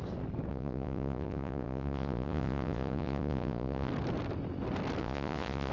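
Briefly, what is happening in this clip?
Loud, steady wind noise buffeting the microphone of a moving motorcycle, with the bike's engine running underneath.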